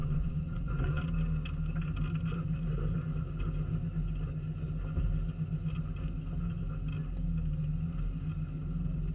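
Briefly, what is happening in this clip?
Off-road 4x4's engine running at low speed as the vehicle crawls over a rocky trail, a steady low drone with a few light clicks and knocks scattered through it.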